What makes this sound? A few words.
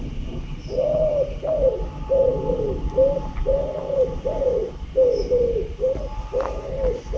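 pigeon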